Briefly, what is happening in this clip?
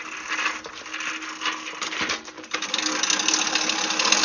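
Manual push reel mower's spinning cylinder blades whirring as they cut tall grass.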